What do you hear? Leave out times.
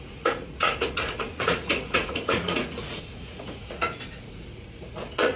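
Steel ring spanner clinking against the silencer's mounting nut and bolt on a motorcycle exhaust, in a string of sharp metal clicks as the nut is worked loose.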